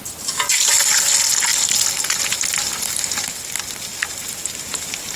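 Raw deer organ meat laid into a skillet of hot oil, sizzling about a second in: loud at first, then fading to a steadier frying hiss with scattered pops.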